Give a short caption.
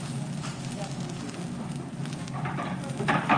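Green bell pepper sizzling on a hot steel teppanyaki griddle, with the knife clicking and scraping on the steel plate as it cuts and pushes the strips.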